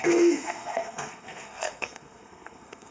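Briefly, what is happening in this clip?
Metal spoon clinking and scraping against a ceramic mixing bowl while ingredients are stirred and spooned in.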